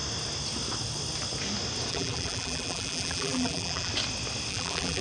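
Insect chorus of crickets: several steady trills at different high pitches, with a still higher buzzing call that comes in short bursts every couple of seconds.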